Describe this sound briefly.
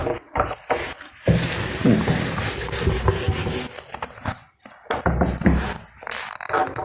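Light handling noises: rubbing and rustling with scattered knocks and taps.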